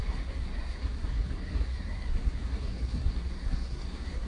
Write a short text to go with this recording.
Next to the farm, The train runs through, traffic sound, bird sound